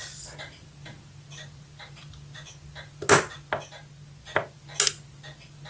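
Sharp small metal clicks as a mainspring inserting tool is pressed onto a watch's mainspring barrel to push the spring in: one loud click about halfway through, a couple of fainter ones, then a close pair of sharp clicks about a second and a half later.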